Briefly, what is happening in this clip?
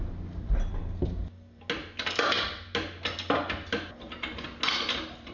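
Irregular metal clanks, knocks and rattles as the parts of a crash-damaged wheel and suspension assembly are handled and shifted.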